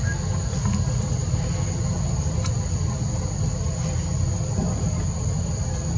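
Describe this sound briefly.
Forest insects singing in one unbroken, steady high-pitched drone over a low rumble, with a few faint clicks.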